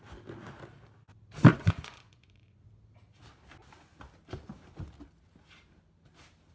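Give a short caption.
A cat moving inside a cardboard box, knocking and scraping the box against a wooden floor.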